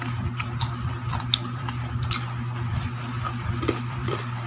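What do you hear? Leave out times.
Small clicks and clinks of people eating at a table, with cutlery and plates, over a steady low hum.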